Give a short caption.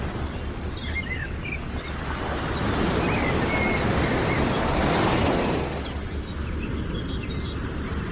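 Outdoor nature ambience.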